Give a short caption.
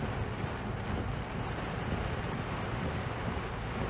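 Heavy rain on a moving car, heard from inside the cabin, with tyre noise on the wet road: a steady, loud wash of noise.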